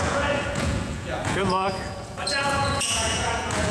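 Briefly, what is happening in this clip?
Indoor basketball game on a hardwood court: sneakers squeaking in short high chirps, a basketball bouncing, and players calling out, all echoing in a large gym.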